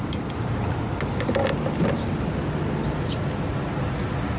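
A few light, sharp clicks and taps as a freshly caught sunfish is brought in and handled in a canoe, over a faint steady low background noise.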